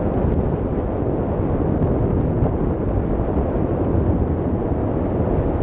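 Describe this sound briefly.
Wind from paragliding flight buffeting a GoPro action camera's microphone: a loud, steady low rush.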